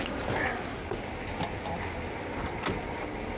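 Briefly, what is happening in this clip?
A few sharp clicks of the ignition key and switches in the cabin.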